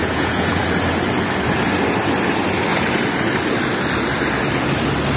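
Steady rushing of water splashing in a stone courtyard fountain, with a low rumble under it.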